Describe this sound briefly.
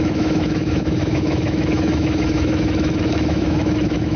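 Outrigger fishing boat's engine running steadily at one even pitch.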